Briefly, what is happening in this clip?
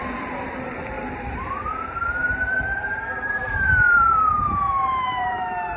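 Emergency vehicle sirens wailing, rising and falling in slow sweeps with more than one siren overlapping.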